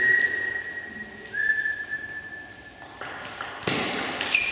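A long, high, steady whistle held for about three seconds with a short break, drifting slightly lower in pitch. From about three seconds in, a table tennis ball clicks sharply off bat and table as a rally gets under way.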